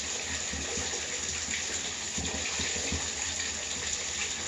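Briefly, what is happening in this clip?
Water running into a bathtub, a steady rush with irregular splashes.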